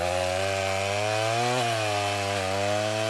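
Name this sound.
chainsaw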